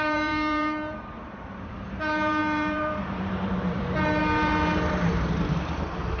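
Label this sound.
train horn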